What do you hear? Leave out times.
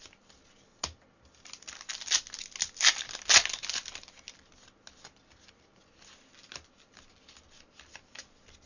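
Foil wrapper of a trading-card pack crinkling and being torn open.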